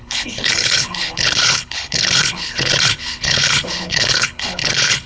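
A dog's noisy, rasping breaths, repeated evenly about every two-thirds of a second.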